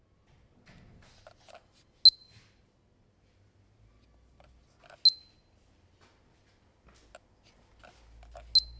17.11.2008 15:00 nach drehen des würfels (piep) wird jeweils eine andere funktion aktiviert (temperatur-, zeit-, datums-anzeige, wecker) / multi mode cube, displays time, date, temperature, makes a little sound when turning